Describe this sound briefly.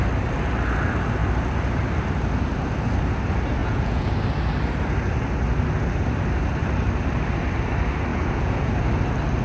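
Steady low rumble of vehicle noise, even and unchanging throughout.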